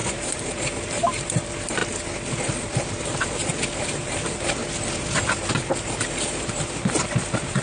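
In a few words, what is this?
kitchen knife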